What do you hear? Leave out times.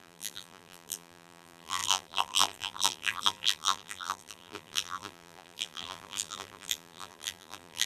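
Close-miked slurping and chewing of Buldak spicy stir-fried instant noodles.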